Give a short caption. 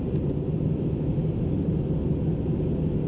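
Steady cabin noise of an Airbus A320 in flight: a constant, deep rush of engine and airflow noise with a steady low hum, heard from a window seat over the wing.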